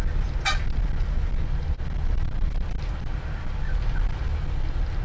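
Moving bus heard from inside: a loud, unsteady low rumble of engine and road noise. There is a brief high-pitched squeak about a second in.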